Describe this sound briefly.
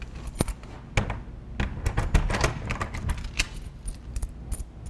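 Keys jangling and scattered light metallic clicks as a front door is unlocked and opened.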